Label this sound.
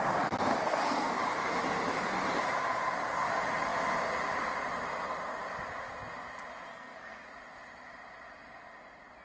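train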